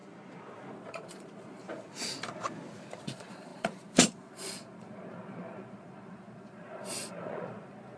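Scattered light clicks and knocks of handling and tool contact around an engine block, the loudest a sharp knock about four seconds in, over a low steady hum.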